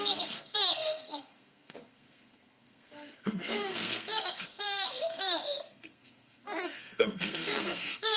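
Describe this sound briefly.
A baby laughing in repeated bouts of high giggles with short pauses between, as it is nuzzled by an adult.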